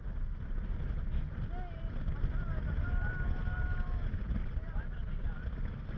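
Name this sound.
boat wind noise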